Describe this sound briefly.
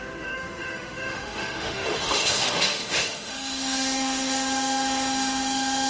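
Freight cars rolling slowly with a rumble and faint wheel squeal.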